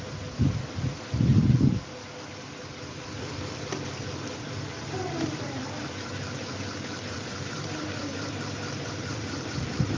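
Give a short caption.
Several electric pedestal and desk fans running at once: a steady rush of air over a constant motor hum.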